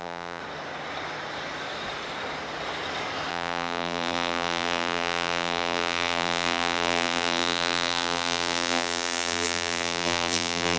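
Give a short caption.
An electric locomotive hauling a long container freight train approaches, growing louder, and passes with a fast run of wheel clicks over the rail joints.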